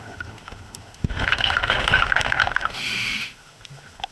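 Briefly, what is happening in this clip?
Scuba diver breathing through a regulator underwater.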